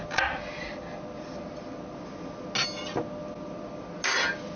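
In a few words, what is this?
cutlery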